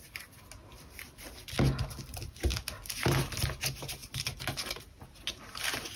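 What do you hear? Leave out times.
Paper scraps rustling and crinkling as they are handled.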